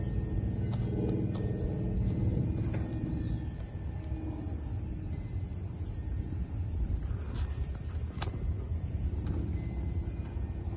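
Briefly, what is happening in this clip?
A steady, high-pitched chorus of insects singing, even throughout, over a low rumble.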